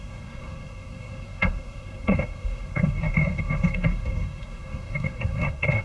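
A sharp click, then a run of irregular clicks and taps heard through the water while discus crowd in to feed, over a steady low aquarium hum.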